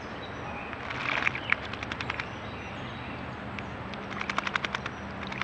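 Juvenile American robin bathing in a stone birdbath: three quick bouts of rapid splashing as it flutters in the water, the longest about a second in, the others near the end.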